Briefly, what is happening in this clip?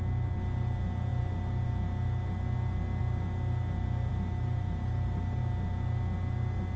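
Steady electrical hum, low and even.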